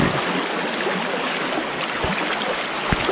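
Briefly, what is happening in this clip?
Steady rushing of a flowing mountain stream, with a few faint clicks and soft low knocks.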